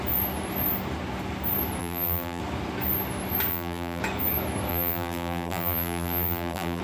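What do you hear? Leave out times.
Steady drone of a commercial kitchen's exhaust hood fan and gas range.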